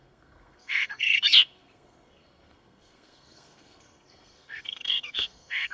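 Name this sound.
starling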